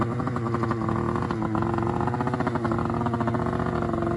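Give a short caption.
Two-stroke snowmobile engine running with the throttle blipped, its pitch wavering.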